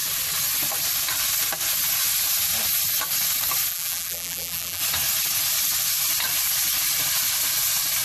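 Chicken pieces frying in a pot with garlic, onion and ginger, a steady sizzle with a spoon scraping and stirring through them in scattered clicks; the sizzle cuts off suddenly near the end.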